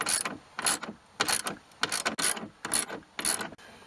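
Ratchet wrench clicking in about seven short strokes, a little over half a second apart, tightening the carriage-bolt nuts of a throttle mount.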